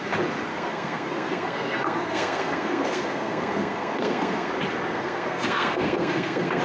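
Duckpin bowling alley din: a steady rumble of balls rolling along the lanes, broken by a few sharp clacks, with voices in the background.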